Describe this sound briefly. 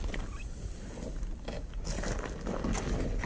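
Handling noise as an upside-down electric mountain bike is turned back onto its wheels on gravel: a run of irregular knocks, rattles and scuffs from the frame, wheels and gravel.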